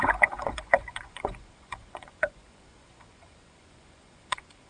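Small irregular slaps of water against the hull of a Miss Geico RC catamaran drifting with its motor dead, dying away within about two and a half seconds to near silence. A single sharp click follows near the end. The boat has stopped dead and will not respond to any commands.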